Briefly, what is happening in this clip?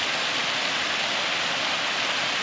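Creek water cascading over rock ledges into a pool: a steady, loud rushing hiss of a small waterfall.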